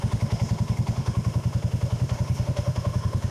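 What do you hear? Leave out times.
Yamaha Y15ZR's 150 cc single-cylinder four-stroke engine running through a YYPang 28 mm aftermarket exhaust.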